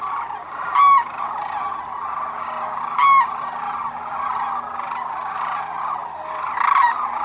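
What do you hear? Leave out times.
A large flock of sandhill cranes calling: a dense, continuous chorus of calls.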